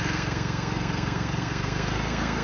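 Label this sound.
lawn mower engine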